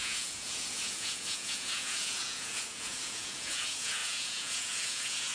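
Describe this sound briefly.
Water from a garden hose spraying onto a dog's wet coat and splashing on paving stones.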